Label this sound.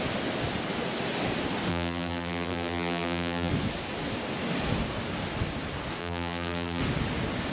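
wind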